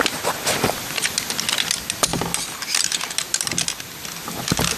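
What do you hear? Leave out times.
Aluminium poles of a folding camp chair clicking and rattling as the frame is fitted together, with nylon rustling.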